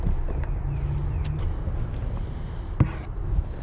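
A gloved hand working into dry peat moss in a plastic bin: a soft rustle with a few sharp knocks, the loudest about three seconds in, over a steady low rumble.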